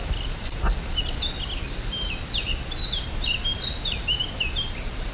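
A songbird singing a quick, varied twittering phrase of about four seconds over the steady rush of river water, with a single sharp click about half a second in.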